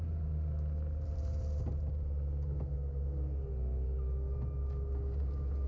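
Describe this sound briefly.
Cat 279D compact track loader's diesel engine running steadily, with its backup alarm beeping in three stretches as the machine reverses.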